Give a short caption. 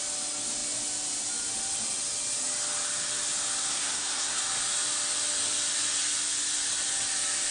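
Thermwood five-axis CNC router running through its machining program on a polyethylene part: a steady hiss with hum tones that come and go as the head moves, and a couple of brief clicks.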